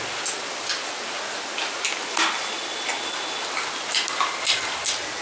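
Chewing on pickled chicken feet soaked in fish sauce with lemongrass and chili: a dozen or so sharp, irregular crunching clicks of skin and cartilage in the mouth, the loudest about two seconds in.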